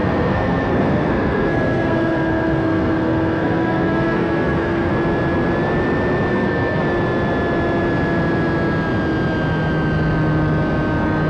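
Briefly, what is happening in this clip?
Ultra-micro electric RC biplane's motor and propeller whining in flight, the pitch rising and falling several times with the throttle. Heavy wind rush over the tail-mounted camera's microphone runs under the whine.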